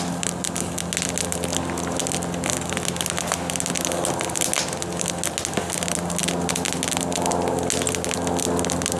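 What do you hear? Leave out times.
Open wood campfire crackling, with frequent sharp irregular pops.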